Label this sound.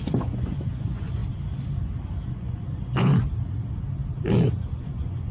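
pig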